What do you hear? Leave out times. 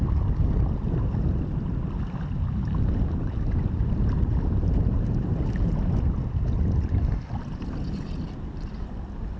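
Wind rumbling on the camera microphone over water rushing through a shallow riffle around a kayak.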